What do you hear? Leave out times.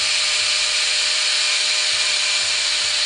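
Angle grinder running, its disc grinding down a battery-holder housing.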